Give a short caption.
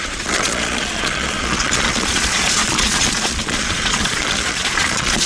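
Electric mountain bike riding fast down a dirt singletrack: tyres crunching over dirt, roots and dry leaves, with frequent rattles and knocks from the frame and drivetrain over the bumps.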